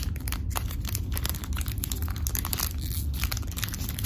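Foil wrapper of a Pokémon TCG Astral Radiance booster pack crinkling in the hands as it is worked open, a dense run of small irregular crackles.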